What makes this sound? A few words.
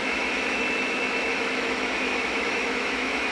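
blender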